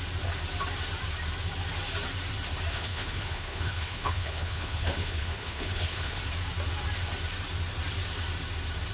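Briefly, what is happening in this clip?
Ginger, onion and garlic sizzling in oil in a pot while being stirred with a spatula, with faint scrapes of the utensil, over a low steady hum.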